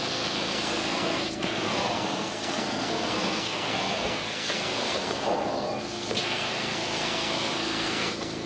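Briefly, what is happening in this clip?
Hot-water carpet extraction wand drawn across carpet, its truck-mounted vacuum running with a steady roar and hum. The hiss drops away briefly a few times as the strokes change.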